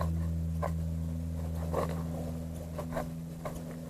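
Knife cutting into a small catfish on a plastic cutting board: a handful of short scraping ticks as the blade scores the flesh and meets the board. Under them runs a low steady hum that slowly fades.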